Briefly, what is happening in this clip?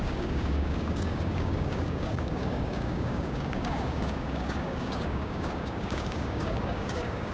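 Wind and surf on an open sandy beach, a steady rushing noise, with the runner's footsteps on the sand.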